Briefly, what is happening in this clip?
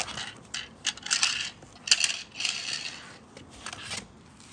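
Small plastic toy car rolling over rough concrete paving slabs.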